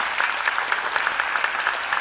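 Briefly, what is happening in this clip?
Audience applauding.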